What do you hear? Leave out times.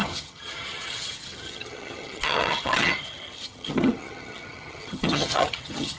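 Hammer blows on a brass drift held against a seized steam-boiler clack valve in a vise, trying to shock the part free of its puller.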